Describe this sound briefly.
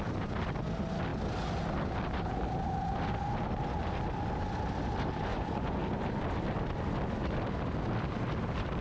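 Onboard sound of a racing kart's engine running hard, its note falling and rising again several times as the kart slows and accelerates through the corners, over steady wind and road noise.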